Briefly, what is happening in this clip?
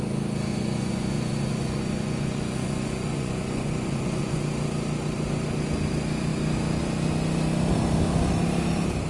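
Motorcycle engine running steadily at road speed under wind rush, heard from the rider's own bike.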